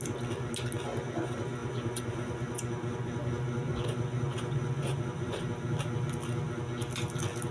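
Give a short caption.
Soft chewing and squishy mouth sounds of someone eating kwek-kwek (battered quail eggs), with scattered small clicks, over a steady low hum.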